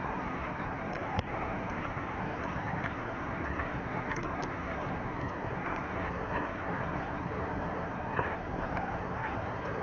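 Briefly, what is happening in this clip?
Kayak gliding over calm water: a steady hiss of water and wind.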